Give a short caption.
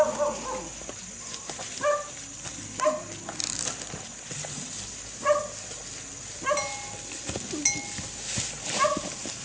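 An animal giving repeated short high-pitched calls, sometimes singly, sometimes in pairs or quick runs of several.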